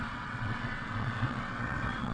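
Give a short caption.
Hero Super Splendor motorcycle's single-cylinder engine running steadily at cruising speed, with wind rushing over the microphone and tyre noise on the road.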